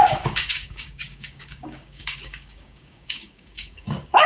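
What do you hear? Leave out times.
A dog giving three loud, drawn-out barks.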